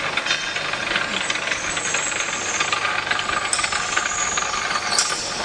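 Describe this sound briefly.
Electric copper wire stripping machine running steadily, a continuous mechanical whirr with a hissing edge.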